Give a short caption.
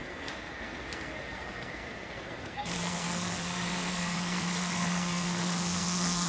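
A live-steam 5-inch-gauge model locomotive blows one long whistle blast.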